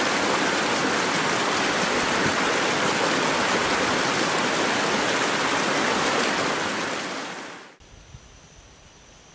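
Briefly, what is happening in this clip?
Mountain stream rushing over rocks.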